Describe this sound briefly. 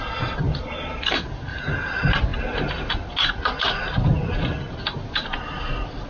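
Light, irregular metallic clicks and taps of a piston being handled and lined up on the connecting rod of a Vespa PX two-stroke engine.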